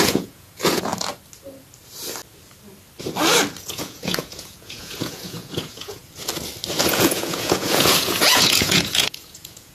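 A hairbrush drawn through long hair in separate strokes, each a short rasping swish, coming faster and louder near the end.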